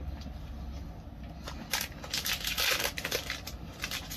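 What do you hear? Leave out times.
Foil wrapper of a Pokémon card booster pack being torn open and crinkled, in two spells of crackling and rustling.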